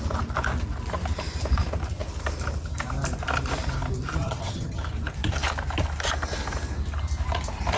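Scattered clicks and knocks of hard plastic toy parts being handled as a wheel is pressed onto a toy excavator's axle, over a low steady hum.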